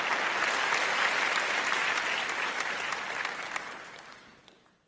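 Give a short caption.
A group of people applauding, many hands clapping steadily.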